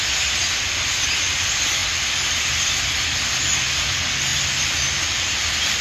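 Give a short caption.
A large flock of European starlings passing overhead, heard as a steady, dense hiss of many birds.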